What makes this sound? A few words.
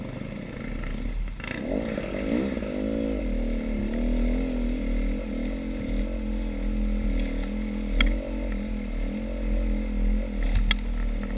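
motorcycle engine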